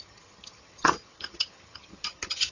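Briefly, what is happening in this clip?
Scattered small clicks and crackles from a small object being handled close to the microphone.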